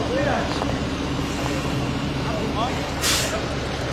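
Fire engine running steadily at the scene of a brush fire, with distant voices calling. A short hiss breaks in about three seconds in.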